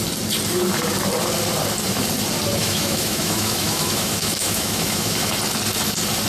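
Besan-battered green chillies deep-frying in hot oil in a karahi: a steady sizzle with occasional sharp pops.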